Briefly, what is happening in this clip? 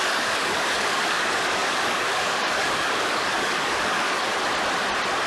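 River water rushing over rocks.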